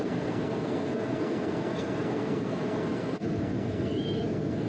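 Jet airliner cabin noise heard at a window seat beside the wing engine: a steady, loud rush of engine and airflow. It cuts briefly about a third of the way in, then carries on the same.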